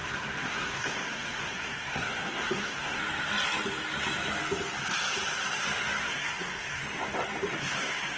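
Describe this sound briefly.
Tamarind chutney thickened with cornflour bubbling with a steady sizzle in a kadhai on a gas flame, as it starts to thicken. A silicone spatula stirs it, giving short scrapes now and then.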